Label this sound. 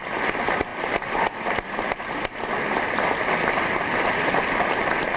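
audience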